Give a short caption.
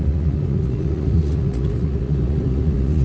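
Inside an airliner cabin as the plane rolls along the wet runway after landing: a steady, loud low rumble of the engines and landing gear, with a humming tone that comes and goes.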